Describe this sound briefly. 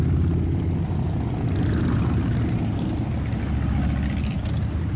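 Cruiser motorcycles, largely Harley-Davidson V-twins, riding past one after another with a low engine rumble. The sound swells and falls in pitch as each group passes close by.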